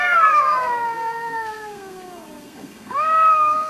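Two domestic cats in a face-to-face standoff, caterwauling: a long drawn-out yowl that slowly falls in pitch and fades, then a second, steadier yowl starting about three seconds in.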